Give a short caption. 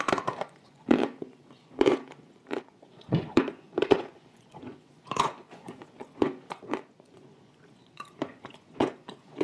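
Close-miked crunching bites and chewing of dry edible clay chunks.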